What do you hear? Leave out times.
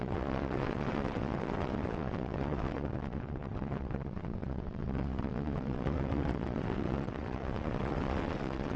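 Yamaha R1 sport bike's inline-four engine accelerating hard.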